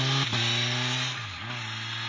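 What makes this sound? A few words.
motorcycle exhaust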